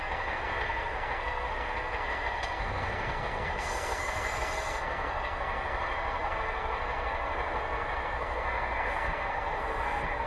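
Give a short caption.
Steady machine hum heard underwater, holding several steady tones with a low rumble beneath.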